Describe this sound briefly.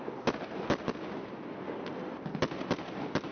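Aerial fireworks display: shells bursting in a long run of sharp bangs over a continuous hissing wash.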